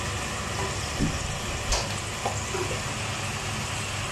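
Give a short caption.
Sliced onions and curry leaves sizzling steadily in hot coconut oil in a pot, with a few short knocks of a utensil against the pot.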